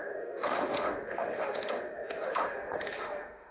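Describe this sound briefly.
Scattered light clicks and taps of metal being handled as an old heat pump reversing valve and its copper tubing are worked loose by hand.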